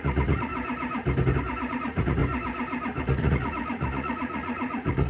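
Starter cranking a cold 2002 Ford F-350's 7.3 L Power Stroke V8 turbo diesel, with a slow rhythmic thump of compression strokes. It gets louder near the end as the engine begins to fire without catching. The owner suspects fuel gelling rather than the glow plugs behind the hard cold start.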